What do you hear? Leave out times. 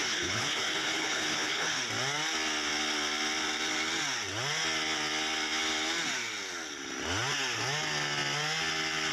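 Two-stroke Husqvarna chainsaw cutting into a squared bayur timber beam.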